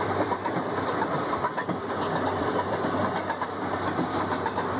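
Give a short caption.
Fairmont railroad motor car's two-stroke engine running steadily under way, with the wheels clattering over the rail joints, heard from aboard the car.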